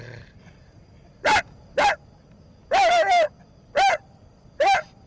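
Six short, loud, high yelping barks in quick succession, each rising and then falling in pitch.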